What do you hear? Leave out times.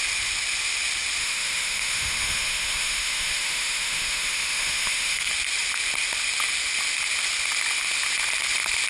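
Waterfall cascading over rock close to a waterproof camera, a steady rushing hiss.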